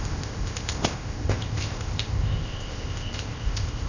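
Cumin seeds frying in hot mustard oil in a kadhai: a soft sizzle with scattered sharp crackles and pops as the seeds toast, over a low steady hum.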